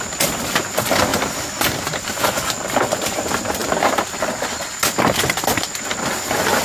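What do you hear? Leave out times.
Dong leaves being picked in thick undergrowth: irregular sharp snaps of stalks breaking off, with rustling of the large leaves and footsteps through the vegetation.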